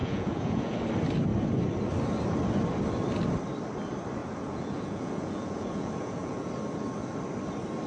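A formation of military aircraft flying over, heard as a steady rushing rumble that drops abruptly to a lower level about three and a half seconds in.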